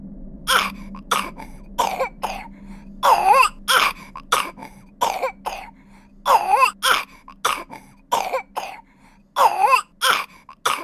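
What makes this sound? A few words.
cough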